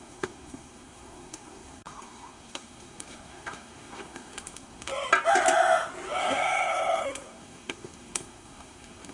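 A rooster crowing once, a drawn-out call starting about four and a half seconds in and lasting about two seconds, falling in pitch at the end.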